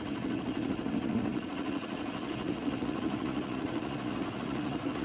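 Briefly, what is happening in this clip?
Metal lathe running at constant speed while turning a large steel cylinder, with a steady hum and whine.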